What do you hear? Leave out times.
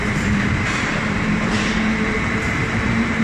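Spindle veneer rotary lathe and veneer clipper running: a steady mechanical hum whose motor tones slowly climb.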